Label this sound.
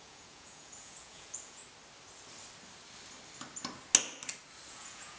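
orbital sander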